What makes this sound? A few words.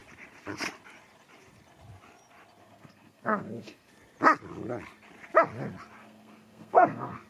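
dog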